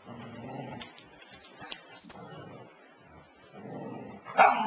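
Two dogs, one an Australian Labradoodle, tussling over a leash: scuffling paws with scattered clicks and short dog noises, and a sharper, louder yelp-like sound near the end.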